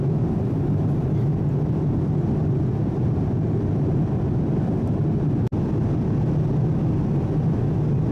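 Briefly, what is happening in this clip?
Steady cabin noise of a Boeing 787 Dreamliner airliner in flight: an even, low rushing of engines and airflow that holds constant throughout.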